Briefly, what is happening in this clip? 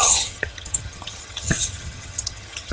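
A man whispering softly close to the microphone, with small mouth clicks.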